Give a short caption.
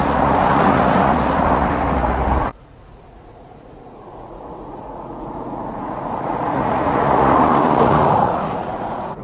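2014 Audi RS7 Sportback's twin-turbo V8 driving past at speed.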